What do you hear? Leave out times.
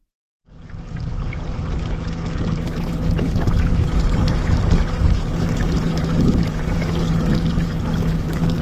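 Boat motor running under way, with water rushing past the hull.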